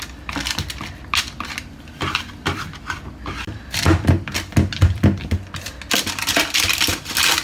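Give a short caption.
Baking paper crinkling and rustling, with irregular taps and scrapes of a spatula, as a thick, sticky dodol is pressed flat into a paper-lined baking tin.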